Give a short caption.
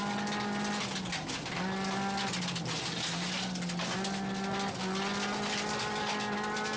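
Rally car engine heard from inside the cockpit, running hard at high revs, with the pitch dipping briefly at several gear changes. Gravel hiss and stones pattering against the underside fill the background.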